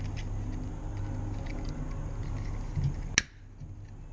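Plastic protective cover of an ECM wiring-harness plug being handled and fitted, giving faint plastic clicks and rattles, with one sharp click about three and a half seconds in.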